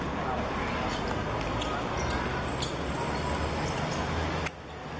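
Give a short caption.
Live sound of a football match on a hard court: players' distant shouts and sharp thuds of the ball being kicked and bouncing, over a steady noisy background.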